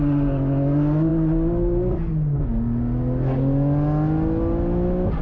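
Nissan car's engine heard from inside the cabin, accelerating in gear with two upshifts: the engine note climbs, drops about two seconds in as the next gear is taken, climbs again and drops once more near the end.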